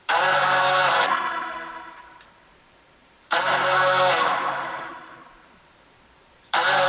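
Layered pop backing vocals singing "ah" in two harmony parts: three sustained sung notes about three seconds apart, each held for about a second and then fading away in a long tail.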